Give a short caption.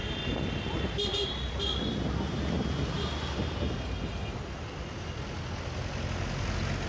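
Busy city street traffic: a steady rumble of engines and road noise, with several short horn toots from passing vehicles.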